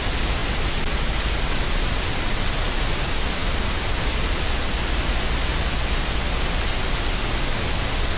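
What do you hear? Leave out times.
Loud, steady hiss of static from a nest camera's live audio feed.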